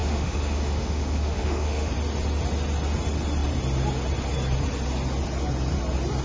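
HandTop HT1600HR8 UV printer running, its print-head carriage traversing the media, over a steady low machine hum. From about halfway through, a second low tone comes and goes.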